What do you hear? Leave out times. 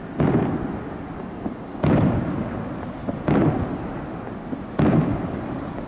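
Fireworks bursting in a series of sudden booms, each one trailing off.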